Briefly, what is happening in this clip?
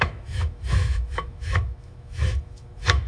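Metal pistol parts being handled and fitted together.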